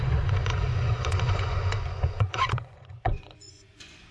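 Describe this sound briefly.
Low rumble of wind buffeting a cyclist's GoPro microphone while riding.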